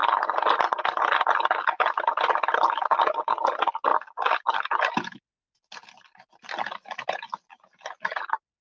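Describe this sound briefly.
Wooden beads rolling and rattling around a paper bowl as it is swirled to coat them in wet paint.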